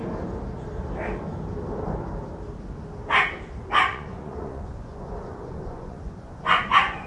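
A dog barking about seven times, in short sharp barks that come singly and in pairs, over a steady low background noise.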